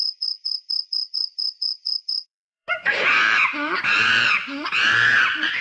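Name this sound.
cricket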